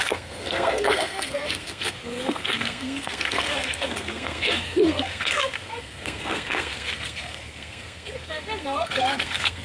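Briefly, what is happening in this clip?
Laundry being hand-washed in a plastic basin of water: irregular splashing and sloshing as the clothes are scrubbed and dunked. Indistinct voices come and go.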